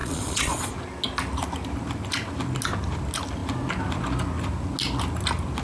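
Close-miked chewing of a mouthful of creamy fruit salad, with a few sharp, wet mouth clicks, the loudest about four and a half seconds in.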